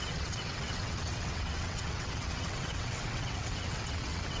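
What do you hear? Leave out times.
Rural outdoor ambience over wet rice paddies: a steady hiss with a low rumble, scattered faint clicks, and a faint high chirp repeated in pairs.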